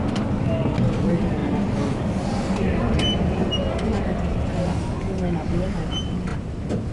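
Schindler 400A machine-room-less traction elevator car with a steady low hum. There is a sharp click about half a second in and three short high beeps in the middle.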